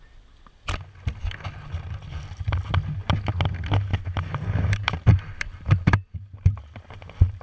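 Jet ski engine idling, a steady low hum, with many sharp knocks and splashes over it. The hum sets in about half a second in and falls away near the end.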